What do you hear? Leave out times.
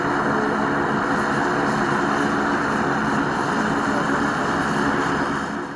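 Lockheed Martin C-130J Hercules taxiing, its four Rolls-Royce AE 2100 turboprops with six-bladed propellers running steadily: a low propeller hum over turbine noise.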